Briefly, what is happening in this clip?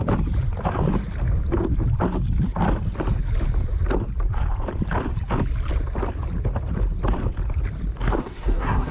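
Wind buffeting the microphone of a camera mounted on a stand-up paddleboard, with choppy water slapping and splashing irregularly against the board's nose as it is paddled.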